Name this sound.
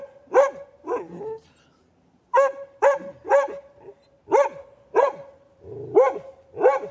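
dog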